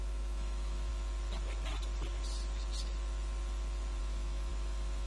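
Steady electrical mains hum at about 50 Hz with a ladder of steady overtones, running without change.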